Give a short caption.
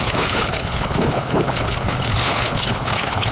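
Wrapping paper rustling and crinkling while a bouquet is wrapped, with irregular light clicks and taps.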